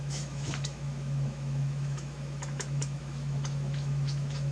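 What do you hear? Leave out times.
Light clicks and taps as a graphics card and small hardware are handled during reassembly.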